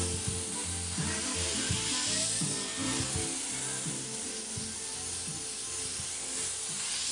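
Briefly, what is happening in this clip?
Siphon-feed airbrush spraying paint in a steady hiss of air.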